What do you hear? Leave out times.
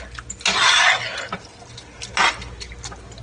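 A spoon stirring a thick ground beef and crushed tomato mixture in a skillet: scattered scrapes and taps of the spoon against the pan.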